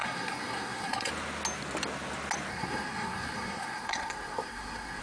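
Cab of a lifted 1991 GMC diesel Suburban crawling along a rutted trail: low steady engine hum that drops in pitch about three and a half seconds in, with scattered sharp clicks and knocks, the loudest a little under two and a half seconds in.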